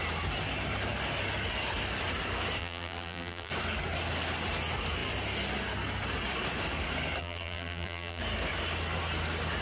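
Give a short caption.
HO slot cars running on a plastic track, their small electric motors whirring steadily with slight rises and falls as the racers work the throttles.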